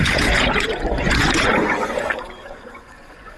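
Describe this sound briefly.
Scuba regulator breathing underwater.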